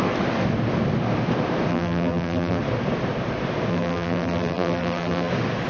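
Thunder rolling on for several seconds over steady rain, fading near the end.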